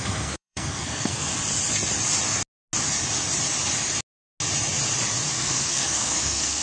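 Commercial trolley-type garage door opener running while the sectional door rolls along its overhead tracks: a steady mechanical noise with hiss and a low hum, broken by three brief dropouts.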